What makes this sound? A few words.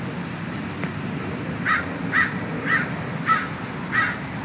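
bird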